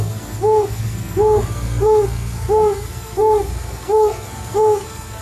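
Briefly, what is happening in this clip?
Quail calling.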